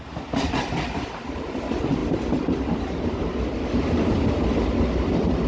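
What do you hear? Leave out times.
MMTS suburban electric train running on the rails, its wheels clattering over the track.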